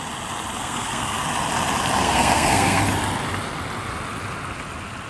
Sound effects > Vehicles
car rain 07
A recording of a car passing by on Insinöörinkatu 30 in the Hervanta area of Tampere. It was collected on November 7th in the afternoon using iPhone 11. There was light rain and the ground was slightly wet. The sound includes the car engine and the noise from the tires on the wet road.
car, engine, rain, vehicle